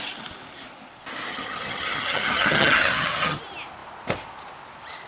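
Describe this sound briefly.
HPI Vorza brushless electric RC buggy's motor whining in surges as the throttle is worked, rising and falling in pitch.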